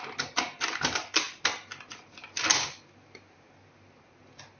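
Plastic packet of gulab jamun mix crinkling and being tapped and shaken in a run of sharp clicks, about four a second, as the last powder is knocked out onto a steel plate. The clicks stop about three seconds in.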